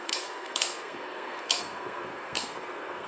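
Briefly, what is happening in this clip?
Two Beyblade Burst tops, Wizard Fafnir and Cho-Z Spryzen, spinning close together in a plastic stadium with a steady whirr. About seven sharp clicks, irregularly spaced, come as the tops knock against each other in a stamina battle.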